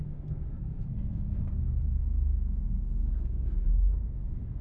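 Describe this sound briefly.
Scania S500 truck's diesel engine and road noise heard inside the cab while driving.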